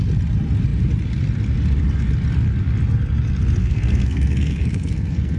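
Radial engines of several vintage biplanes idling together, a steady low running sound with a fast, even pulsing.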